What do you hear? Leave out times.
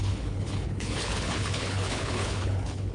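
Thin plastic shopping bag crinkling and rustling on and off as hands dig through it.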